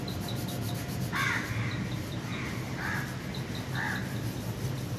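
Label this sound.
crow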